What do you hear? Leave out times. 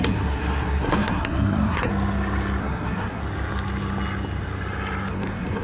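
Boat motor running steadily.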